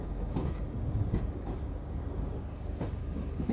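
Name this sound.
train horn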